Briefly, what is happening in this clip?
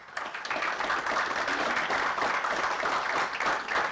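Audience applauding.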